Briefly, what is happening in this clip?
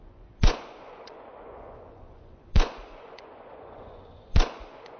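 A Canik TP9 DA 9mm pistol is loaded with a couple of small clicks.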